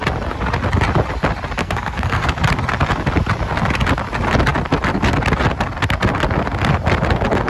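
Wind buffeting the microphone of a moving vehicle, with a steady low road rumble beneath it.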